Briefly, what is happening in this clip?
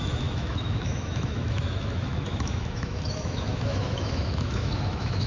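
Several basketballs being dribbled at once on a hardwood gym floor: a steady run of overlapping bounces with no break.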